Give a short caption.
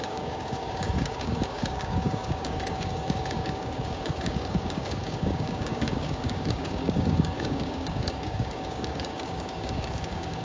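A G-scale model freight train rolling past on garden track.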